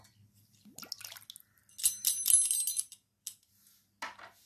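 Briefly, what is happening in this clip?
Water splashing and sloshing as small clay pots are rubbed and rinsed by hand in a steel bowl.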